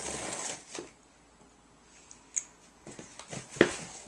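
Cardboard shipping box being opened by hand: a rustling scrape of the flaps for about the first second, then a few light clicks and one sharp cardboard knock near the end.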